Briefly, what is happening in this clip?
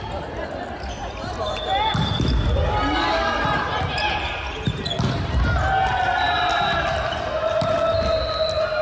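Volleyballs being struck, a few sharp smacks echoing through a large gymnasium, amid players' voices calling out on court.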